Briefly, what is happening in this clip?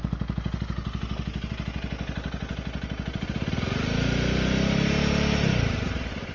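Honda CRF300L Rally's single-cylinder four-stroke engine idling through an aftermarket MotoX exhaust with its baffle removed.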